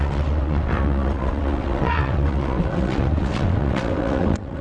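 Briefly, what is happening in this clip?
Pesa Fokstrot tram heard from inside the passenger saloon while riding: a steady low rumble of wheels on rails with a steady high whine over it and a few light knocks.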